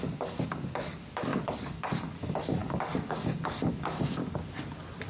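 Writing by hand on a classroom board: a quick, irregular run of taps and scratches as letters are written, thinning out near the end.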